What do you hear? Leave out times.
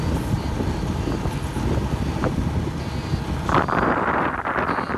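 Wind buffeting the camera microphone: a steady low rumble.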